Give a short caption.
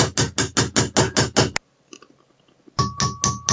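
A hammer tapping a thin steel strip on a steel block clamped in a vise, forming it around a small rod.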